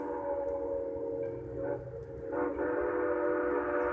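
Steam locomotive whistle sounding two long blasts, each a steady chord of several tones, with a short break between them, about two seconds in.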